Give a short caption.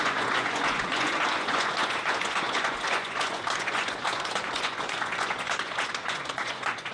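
Audience applauding.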